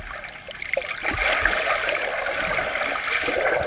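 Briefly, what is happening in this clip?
Shallow lake water moving around a submerged camera, heard through its housing.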